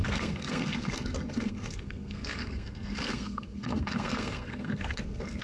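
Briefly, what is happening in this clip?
Sea urchins and shellfish clicking, scraping and knocking against one another in a mesh net basket as a hand rummages through the catch: irregular crunchy knocks.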